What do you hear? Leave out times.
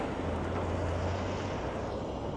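Freightliner Cascadia semi-truck's diesel engine and tyres as the tractor-trailer pulls away.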